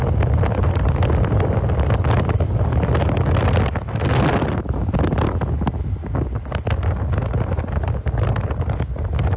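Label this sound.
wind noise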